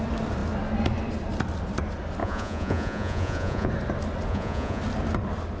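Knife chopping into skipjack tuna and knocking on the cutting board: sharp, irregular knocks every half second to a second over a steady background hum.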